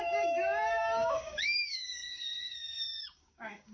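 Excited high-pitched squealing from young women. A held squeal over lower talk is followed, about one and a half seconds in, by a very shrill, steady squeal that lasts nearly two seconds and cuts off.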